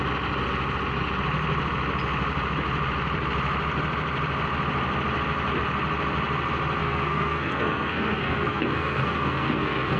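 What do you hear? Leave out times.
Sumitomo crawler excavator's diesel engine running steadily under load as the machine lifts and swings a bucket of earth.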